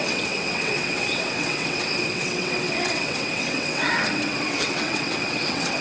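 Insects droning steadily in a high, unbroken tone, with a few faint brief sounds now and then.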